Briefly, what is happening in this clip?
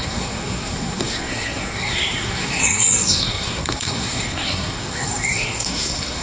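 Outdoor background noise.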